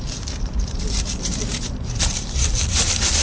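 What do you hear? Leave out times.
Thin plastic bag crinkling and rustling in many short irregular crackles as ripe figs are cut on it with a pocket knife, over a steady low rumble.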